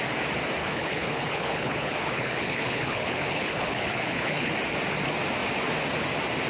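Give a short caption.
Steady rush of a mountain stream flowing fast through a narrow rock gorge, an even, unbroken water noise.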